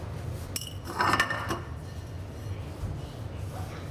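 Grilled egg's shell knocked against a ceramic bowl and breaking: a sharp click a little under a second in, then a brief, louder crackle of cracking shell.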